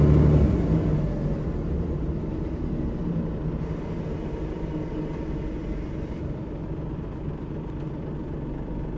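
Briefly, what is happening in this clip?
Volvo B10B bus's mid-mounted six-cylinder diesel engine heard from inside the saloon as the bus pulls away and accelerates.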